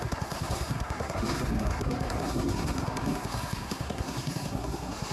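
Toro small engine on a Planet Junior walk-behind garden tractor running steadily, with a fast, even firing beat.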